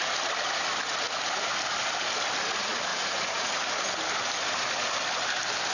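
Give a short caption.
Steady rush of running water: spouts pouring into a stone bathing pool and the shallow stream, a loud even hiss.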